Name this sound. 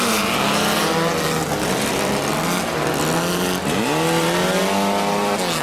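race car engine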